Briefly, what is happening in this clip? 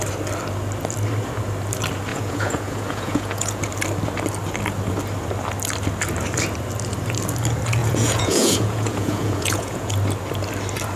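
Close-miked mouth sounds of someone eating crisp fried gourami.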